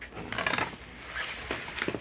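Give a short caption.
Close-miked eating sounds: a plastic spoon scraping and clicking in a paper bowl of rice.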